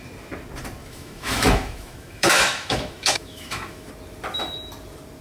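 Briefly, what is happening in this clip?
Front-loading AEG washing machine being loaded and shut: a series of knocks and clunks from its door and drum.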